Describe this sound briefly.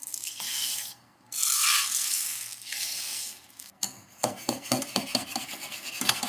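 Kitchen prep sounds: a spoon stirring and scraping rapidly against the inside of a glass measuring jug, with quick clinks.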